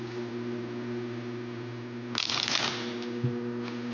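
A steady low background hum, with a brief cluster of sharp rustling clicks about two and a half seconds in and a soft thump shortly after.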